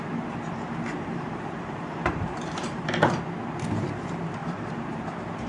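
A few light plastic clicks and knocks as a six-wheeled toy RC monster truck is handled and set down on a wooden board, over a steady low hum.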